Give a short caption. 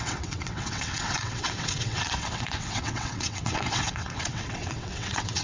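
Paper sticker sheet being handled and stickers peeled off it: light crinkling and rustling with many small scattered ticks.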